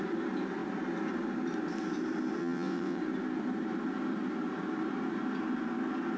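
Portable dehumidifier running: a steady low hum that does not change.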